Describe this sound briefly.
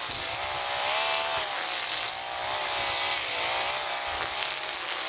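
String trimmer running continuously, its whine rising and falling as the revs change.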